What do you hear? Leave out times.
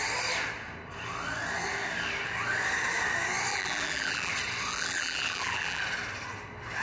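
Electric motor and gear train of a 1:18-scale A979 RC buggy whining.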